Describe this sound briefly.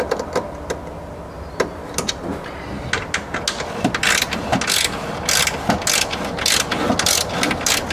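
Hand ratchet clicking in short irregular runs as a fastener on the rear strut support brace is snugged down.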